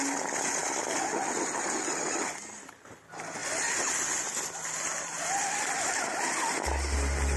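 Carson Mountain Warrior 1:12 RC crawler driving over dry leaves and twigs, its tyres crackling and rustling through the litter, with the whine of its small motor rising and falling. The crackling drops away for a moment about three seconds in, and a low steady hum comes in near the end.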